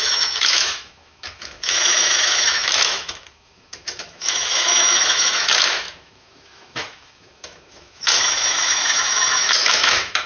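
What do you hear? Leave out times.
A socket ratchet drives in the valve cover bolts on a Kohler single-cylinder engine. It runs in five bursts of rapid clicking with a thin high whine, one bolt after another. A few separate clicks and knocks come first, as the socket is set on.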